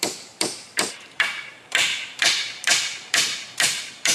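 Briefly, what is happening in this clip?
Hand saw cutting wood in steady back-and-forth strokes. They start slow and spaced.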